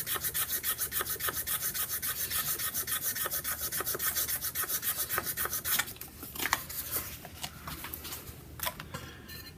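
Sandpaper scraping across a cane clarinet reed in fast, even back-and-forth strokes, about seven a second, taking a little wood off one side of the reed to balance it and make it less resistant. The strokes stop about five and a half seconds in, and a few light handling clicks follow.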